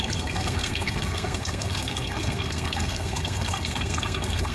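A litter of newborn Jindo puppies suckling at their mother's teats: faint, wet, scattered smacking and clicking sounds over a steady low background.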